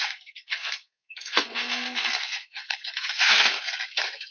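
Plastic packaging crinkling and rustling as it is handled, in several bursts with short pauses between them.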